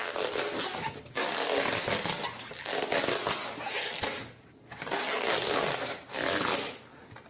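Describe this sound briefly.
Hands rubbing and squeezing long inflated latex balloons.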